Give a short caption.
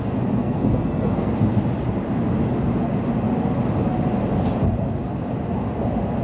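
Cabin running noise of an N700-series Shinkansen coasting into a station platform: a steady low rumble and hum from the running gear, heard from inside the passenger car.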